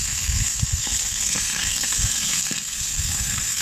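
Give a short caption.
Whole roast beef searing on a very hot charcoal grill grate, sizzling steadily.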